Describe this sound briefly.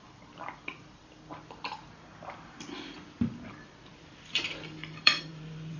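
Small scattered clicks.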